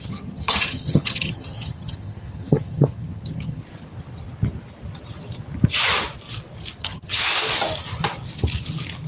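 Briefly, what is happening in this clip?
Fingers crushing and raking a pile of sandy baking soda crumbles, a dry gritty rustle.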